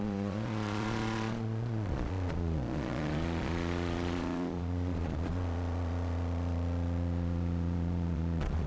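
Rally car engine running hard at high revs, with brief breaks in the note about every three seconds; the pitch steps down about two and a half seconds in.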